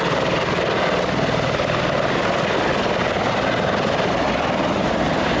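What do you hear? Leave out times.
Helicopter lifting off and flying away, its rotor and turbine engine running loud and steady.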